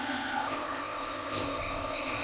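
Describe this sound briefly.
A machine running with a steady, even hum.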